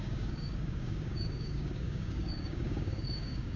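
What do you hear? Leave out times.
Street traffic: motorcycle and car engines running in a steady low rumble, with short high-pitched tones repeating throughout.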